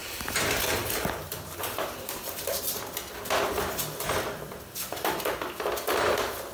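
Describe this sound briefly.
Four-week-old puppies moving about a wire crate and pen: irregular scuffs, rustles and light knocks from their paws on the plastic crate tray and paper potty pad, with a few louder bursts.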